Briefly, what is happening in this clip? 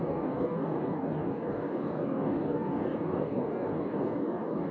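Steady cabin noise of an Airbus A320neo at cruise: an even rush of engine and airflow noise heard from inside the cabin.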